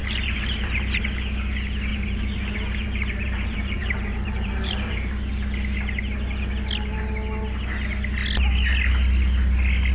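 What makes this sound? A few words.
chicken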